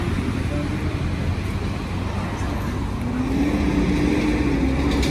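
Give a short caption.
City street traffic.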